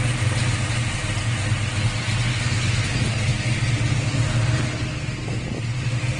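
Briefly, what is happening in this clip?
Car engine running at idle under the open hood, unsteady.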